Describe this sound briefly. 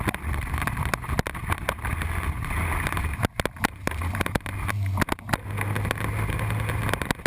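Honda Rincon 680 ATV's single-cylinder engine running hard, its pitch stepping up and down with the throttle, with wind rush on the microphone. Scattered sharp knocks from gravel and bumps on the trail.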